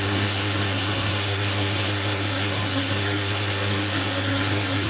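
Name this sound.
lathe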